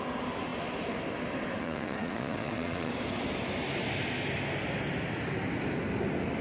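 Tractor-trailer hauling an empty flatbed trailer passing on the road: a steady engine drone and tyre noise that builds slowly and stays loud.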